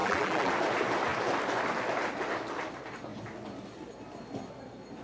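A congregation applauding, the clapping dying away from about two and a half seconds in.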